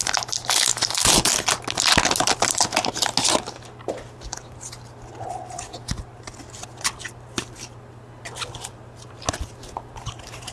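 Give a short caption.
Baseball card pack wrappers being torn open and crinkled, in two bursts.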